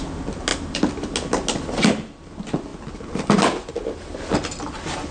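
Small cardboard box being opened and its inner packaging slid out by hand: a scatter of light taps and clicks, with two sharper knocks about two seconds and three and a half seconds in.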